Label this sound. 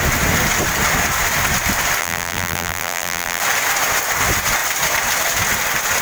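rain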